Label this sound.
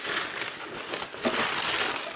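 tissue paper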